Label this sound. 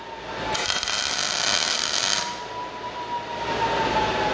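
MIG welder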